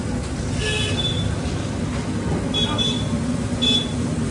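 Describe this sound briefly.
Busy street noise.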